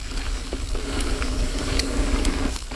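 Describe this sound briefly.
Niner Jet 9 RDO full-suspension mountain bike riding a dirt singletrack: steady tyre rolling noise on packed dirt, with the bike rattling and a few sharp knocks over bumps and roots.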